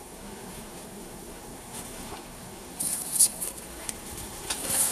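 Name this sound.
paper rustling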